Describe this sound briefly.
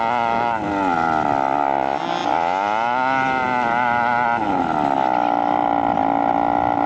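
Dirt bike engine revving up and down as it rides a rough dirt track, heard from on board the bike.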